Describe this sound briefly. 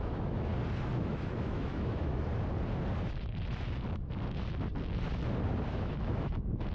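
Wind buffeting a GoPro's microphone as a snowboard speeds downhill through powder, a steady loud rush with the board's slide through the snow underneath.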